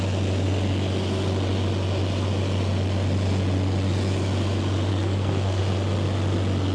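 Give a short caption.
Light aircraft's propeller engine running steadily in flight, heard inside the cabin as a constant low drone with an even rush of air.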